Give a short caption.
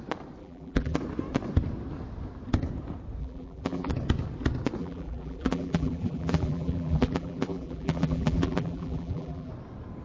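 Aerial firework shells bursting overhead.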